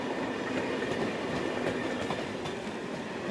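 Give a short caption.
Corail passenger coaches rolling past close by, a steady rumble of wheels on rail.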